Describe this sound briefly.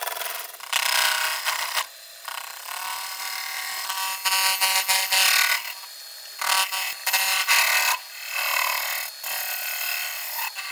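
Metal lathe turning a Land Rover wheel hub with its brake disc, sped up many times. A few scattered clicks and knocks of parts being handled come first.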